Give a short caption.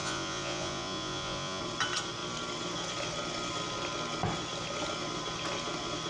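KitchenAid Classic Plus stand mixer running steadily, its motor giving a constant hum and whine as the beater churns a thin cream-and-sugar batter in the steel bowl. A few sharp clicks come now and then.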